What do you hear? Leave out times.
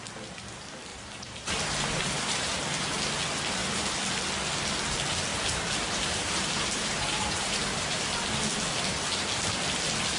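Heavy rain falling on stone paving, leaves and roofs, a steady hiss.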